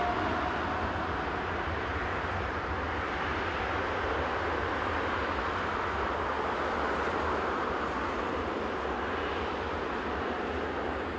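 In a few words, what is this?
jet engine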